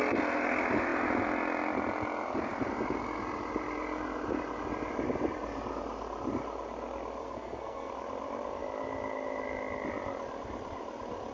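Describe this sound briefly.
A car engine running at idle, heard from inside the car, slowly growing quieter.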